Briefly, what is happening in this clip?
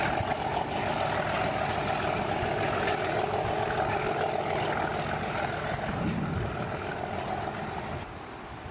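Class 37 diesel locomotive working hard as it hauls a train of coaches away, a loud, steady engine note.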